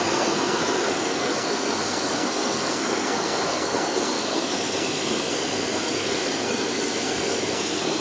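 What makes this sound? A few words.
hair dryer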